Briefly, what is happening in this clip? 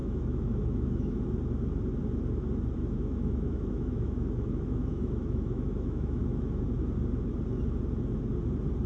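Steady low rumble of strong wind around a parked car, heard from inside the cabin.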